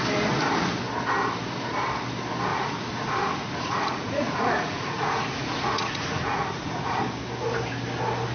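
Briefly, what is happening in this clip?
Hydrotherapy underwater treadmill running with a steady low hum.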